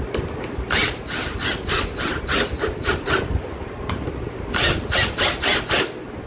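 Cordless DeWalt drill driving two wood screws into a pine board, one after the other, each in a string of short bursts about three a second, with a pause between the screws.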